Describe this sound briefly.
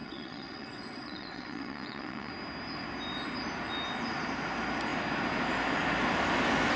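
A thin, steady high-pitched whistle tone, with a slightly lower tone beeping on and off in short dashes: a high-pitched oscillating whistle from an unidentified source.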